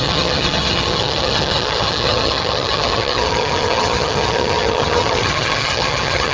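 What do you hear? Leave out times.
Steady rushing and rumbling of a zipline ride: wind over the microphone and the trolley running along the cable.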